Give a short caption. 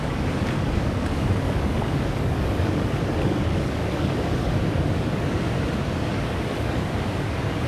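Sea surf breaking and washing among boulders on a rocky shore.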